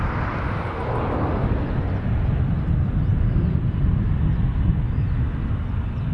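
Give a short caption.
Panavia Tornado jets' twin RB199 turbofan engines running on the runway at low power before takeoff.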